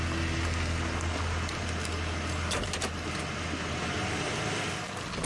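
Ford pickup truck's engine running low and steady as the truck rolls up and stops, its hum dying away about four and a half seconds in. A few sharp clicks follow near the end.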